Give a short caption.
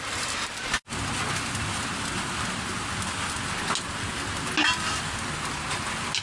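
Steady hiss of rain, with a wood fire burning under a cooking pot.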